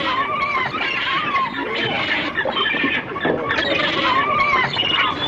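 Birds calling over and over, a busy chatter of short rising-and-falling chirps.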